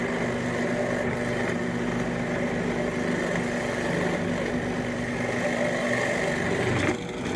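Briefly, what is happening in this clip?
Mastercraft benchtop drill press running with a steady motor hum while its bit cuts into a wooden stool seat.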